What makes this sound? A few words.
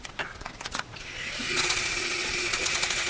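electric trimmer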